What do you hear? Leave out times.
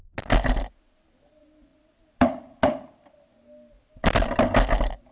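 Rapid shotgun fire from several hunters: a dozen or more shots in repeated bursts, loud and sharp.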